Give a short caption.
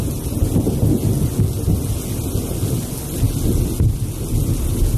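Wind buffeting the action camera's microphone on a moving motorcycle.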